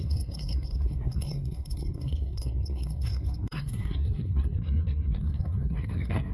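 Two French bulldogs wrestling on grass, a metal chain collar and harness hardware jingling, with a few sharp clicks around the middle and near the end, over a steady low rumble.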